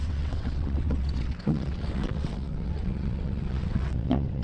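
Steady low drone of a boat engine running, with wind buffeting the microphone and a few light knocks.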